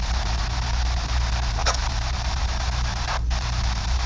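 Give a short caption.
Steady hiss over a low constant hum.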